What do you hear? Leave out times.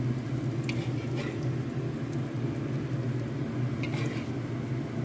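Pork belly pieces with ginger and garlic frying in a steel wok, with a metal spatula scraping and clacking against the wok at irregular moments as they are stirred. A steady low hum runs underneath.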